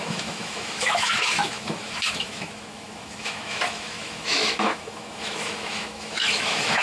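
Water splashing and sloshing lightly in an ice-fishing hole, in several short, separate bursts.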